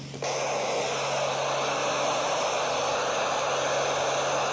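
Steady static hiss from a ham radio receiver tuned to the ISS downlink, cutting in abruptly about half a second in once the crew's voice stops: no signal is coming through, so the receiver puts out only noise.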